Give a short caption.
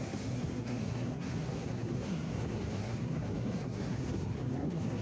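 Rigid inflatable boat under way: a steady engine hum beneath heavy wind buffeting the microphone and water rushing and splashing along the hull.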